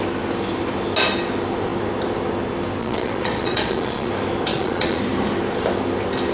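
Silicone spatula stirring thick batter in a stainless steel bowl, clinking against the bowl: one sharper clink about a second in, then several lighter taps. A steady low hum runs underneath.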